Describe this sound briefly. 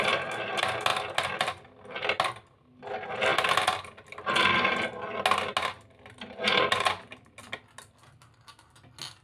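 Glass marbles rolling and clattering down zigzag wooden HABA marble-run slopes, clicking against one another and dropping into a plastic toy dump truck's bed.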